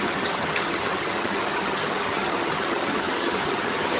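Bangles on a wrist clinking in short, scattered light clicks as a hand mixes and scoops watered rice in a bowl.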